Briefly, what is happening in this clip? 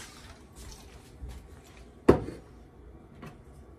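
Short hisses of aerosol butter-flavoured cooking spray.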